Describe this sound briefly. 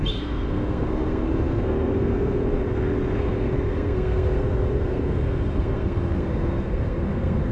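A car on the move: steady engine drone with road and wind noise.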